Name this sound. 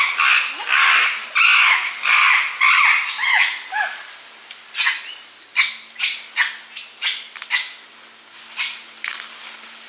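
animal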